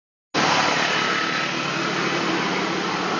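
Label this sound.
ambient noise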